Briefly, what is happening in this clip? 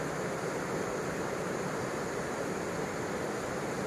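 Fast mountain river rushing over rapids and boulders: a steady, unbroken wash of white water.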